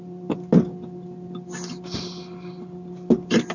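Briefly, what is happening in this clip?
Scattered sharp clicks and taps of small hand tools and parts being handled while wiring LEDs and a resistor.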